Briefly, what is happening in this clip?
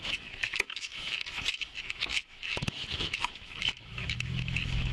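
Clattering handling noise and footsteps as a handheld camera is carried through a room and out a door onto a street.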